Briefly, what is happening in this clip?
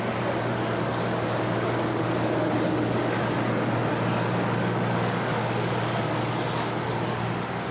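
A fire engine's diesel engine running steadily with a constant low hum, as when it drives its pump to supply the hoses, under a steady rushing noise.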